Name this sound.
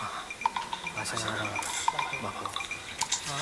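clinking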